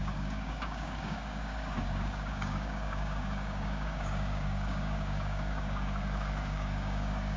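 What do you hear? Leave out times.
Old tracked excavator's diesel engine running steadily with a low, even note.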